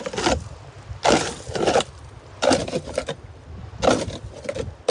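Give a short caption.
Footsteps pushing through dry, dense willow brush.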